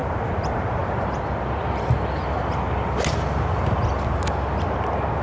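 A 51-degree gap wedge striking a golf ball: one sharp, very short crack about two and a half seconds in.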